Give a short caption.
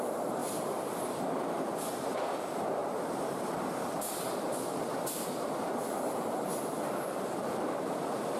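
Automated dual-fork lumber stacker and its chain and roller conveyors running: a steady mechanical rattle and rumble with frequent sharp clicks and clanks.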